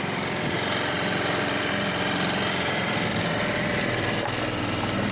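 A boat's engine running steadily as it motors in, with one sharp click near the end.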